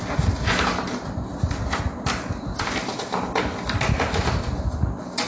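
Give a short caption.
Sheets of A4 copy paper being flipped and counted by hand one at a time.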